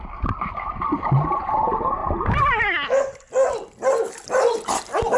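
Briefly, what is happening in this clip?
Muffled churning of pool water heard through a camera held underwater.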